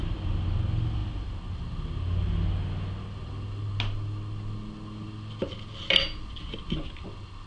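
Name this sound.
cordless drill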